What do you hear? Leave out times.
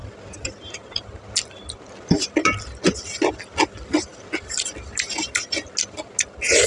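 Eating rice and curry by hand: fingers scraping and gathering wet rice on a steel plate, with chewing sounds, in many short, irregular clicks and smacks.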